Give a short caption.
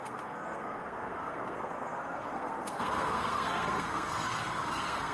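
Blue jay calling.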